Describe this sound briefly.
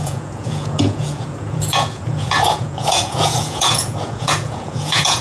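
Hand kneading stiff flour dough in a bowl.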